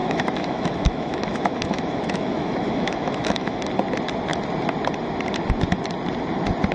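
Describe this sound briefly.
Steady rush of a rain-driven lahar, a muddy volcanic flood flowing down its channel, under heavy rain.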